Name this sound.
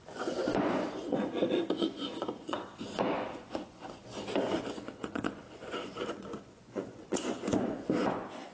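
router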